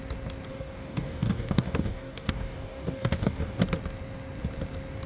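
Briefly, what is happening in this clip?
Typing on a computer keyboard: irregular keystroke clicks in short runs, with pauses between words, over a faint steady hum.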